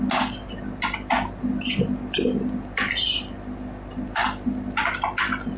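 Typing on a computer keyboard: about a dozen irregular keystrokes entering a number, with a pause of about a second midway.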